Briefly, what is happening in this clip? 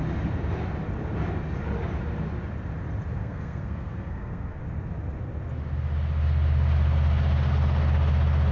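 Norfolk Southern SD80MAC diesel-electric locomotive with its 20-cylinder EMD engine running under power and growing louder as it approaches with a westbound autorack train.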